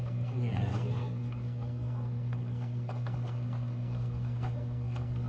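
Scattered small plastic clicks and taps of front-panel connector leads being handled and pushed onto motherboard header pins, over a steady low hum.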